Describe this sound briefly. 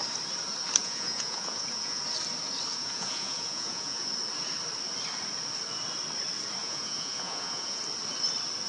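Continuous high-pitched insect chorus holding one steady pitch, with a few faint clicks over it.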